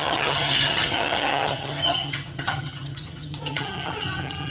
Sound effects > Other mechanisms, engines, machines
Ambient sound. Mechanical sounds of the polanco elevator in Valparaiso, Chile.